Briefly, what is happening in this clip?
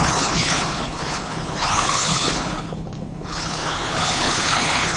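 Electric RC car driving on paving slabs, its motor whining and tyres rushing in repeated bursts of acceleration with short pauses between them.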